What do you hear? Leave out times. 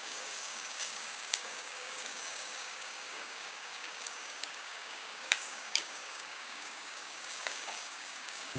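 Chicken feet sizzling over charcoal on a wire grill, a steady hiss with scattered sharp crackles and clicks of metal tongs.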